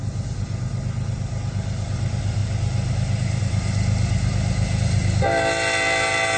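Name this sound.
train horn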